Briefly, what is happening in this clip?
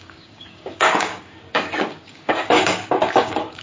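Metal ladle scraping and knocking against a kadai as thick chicken curry is stirred, in quick irregular strokes.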